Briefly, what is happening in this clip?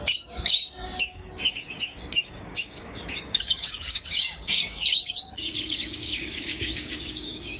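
Parrots calling.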